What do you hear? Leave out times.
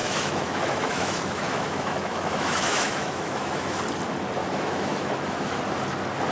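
Small motorboat under way: water rushing and splashing along the hull with wind buffeting the microphone over a low, steady motor hum. A few swells of hiss.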